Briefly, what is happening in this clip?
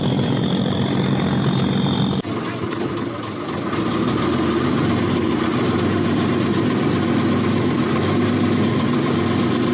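Small river ferry's engine running steadily.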